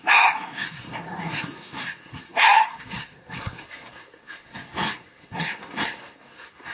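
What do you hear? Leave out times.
Two Border Terriers play-fighting.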